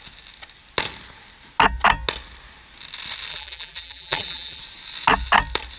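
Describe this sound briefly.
Distant fireworks shells bursting in the sky.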